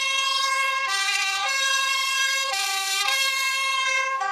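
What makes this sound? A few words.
fire engine siren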